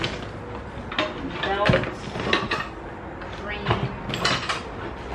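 Plastic and wire clothes hangers clattering and rattling in a cardboard box as items are rummaged through by hand, a string of short irregular clicks and knocks.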